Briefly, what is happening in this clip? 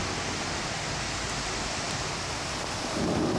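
Steady rain falling, with scattered sharp raindrops ticking close by. After a brief break comes a louder, heavier downpour.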